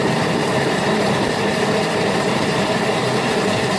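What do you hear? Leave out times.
Thermomix food processor running steadily at middle speed, its blade mixing honey into puréed viburnum berries with a constant motor hum.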